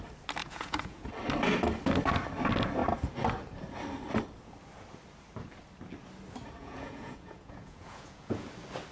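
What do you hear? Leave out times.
Handling noise from the camera being picked up and repositioned.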